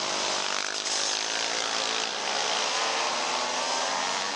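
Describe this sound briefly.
Several racing ATV engines running at high revs together, their pitches rising and falling as the quads accelerate and back off around the track.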